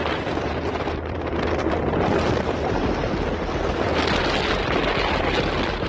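Wind buffeting the microphone, a steady rushing noise with a constant low hum underneath.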